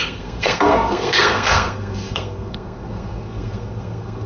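Metal kitchenware clattering: a stainless steel baking pan knocked and set down on the counter, with several sharp clanks in the first two and a half seconds, then quieter with a faint steady low hum.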